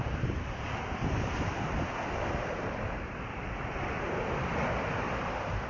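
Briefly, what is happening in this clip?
Surf breaking and washing up the sand in a steady wash of white noise, with wind buffeting the microphone.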